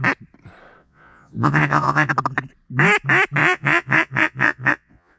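Mallard duck call blown in loud, evenly spaced quacks, then a fast chattering run of notes, then another series of about eight quacks.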